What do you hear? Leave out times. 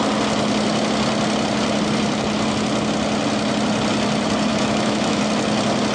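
Diesel engines of a JCB Fastrac 3230 Xtra tractor bogged in silage and a LIAZ ST 180 loader running steadily, with a constant low drone.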